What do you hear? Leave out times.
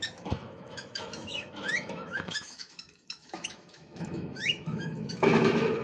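Pet lovebirds chirping: a scattered run of short, sharp rising chirps.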